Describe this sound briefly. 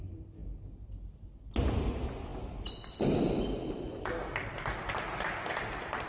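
Table tennis rally.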